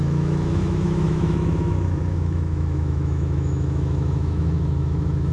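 The air-cooled V-twin engine of a 2006 Ducati Monster 620 running steadily while the bike is ridden through city traffic, heard from on board.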